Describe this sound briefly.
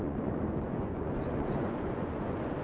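A model glider's motor and propeller run at a steady pitch, heard from a camera on the aircraft under heavy wind noise.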